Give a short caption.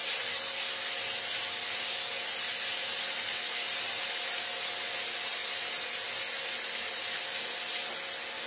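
Marinated chicken breast pieces sizzling steadily in hot oil in a nonstick frying pan, over a faint steady hum.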